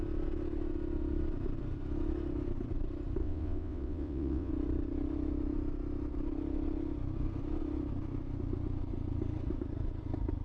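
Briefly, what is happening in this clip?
Kawasaki KLR650's single-cylinder engine running steadily while riding a dirt trail, its pitch wavering a little with the throttle, along with clattering from the bike over the rough, rocky surface.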